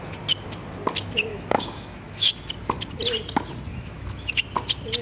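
Tennis rally on a hard court: sharp pops of balls struck by rackets and bouncing on the court surface, coming irregularly, several a second at times, with the loudest hit about two seconds in.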